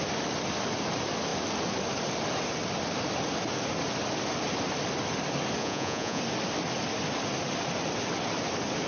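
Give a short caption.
Shallow river rapids rushing over boulders: a steady, loud rush of white water.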